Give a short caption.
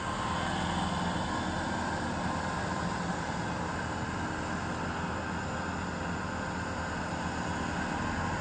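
Kubota L6060 tractor's diesel engine running steadily as the tractor drives and works a rear-mounted snowblower.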